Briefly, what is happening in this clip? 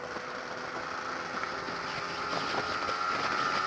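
Yamaha RXS100's small two-stroke single-cylinder engine running under way.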